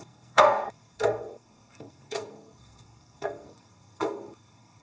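Wood splits being set one by one into a steel smoker firebox: about eight sharp wooden knocks, each ringing briefly, spaced roughly half a second to a second apart.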